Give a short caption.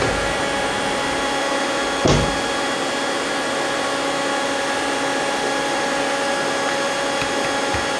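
Mazak CNC lathe running a thread-milling cycle: a steady machine whine made of several fixed tones.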